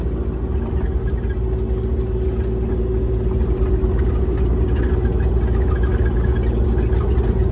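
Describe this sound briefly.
Excavator engine running steadily.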